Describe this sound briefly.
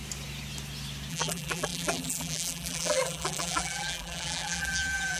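Domestic chickens clucking as they feed, with a few drawn-out calls and scattered short taps over a steady low hum.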